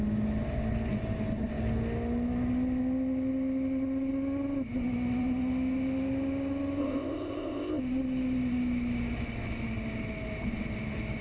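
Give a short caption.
Yamaha R1 inline-four sport bike engine heard from on board on a track lap.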